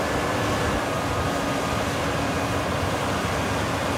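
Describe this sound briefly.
AGCO Challenger rubber-track tractor's diesel engine running steadily as the tractor drives slowly on its tracks.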